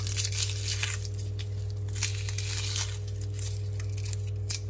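Dry, papery garlic skins crackling and rustling as a garlic bulb is broken into cloves and peeled by hand, with many short sharp crackles. Under it runs a steady low hum from a washing machine.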